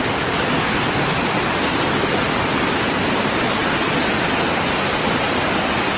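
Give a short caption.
Water cascading over rocks in a small waterfall, a steady, even rush.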